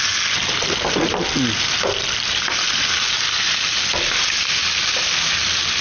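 Trout fillets frying in butter in a pan on a camp stove: a steady sizzling hiss, with a few light clicks early on.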